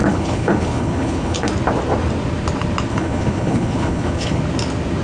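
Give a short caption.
Small screwdriver unscrewing the LED board screws in a landscape spotlight fixture.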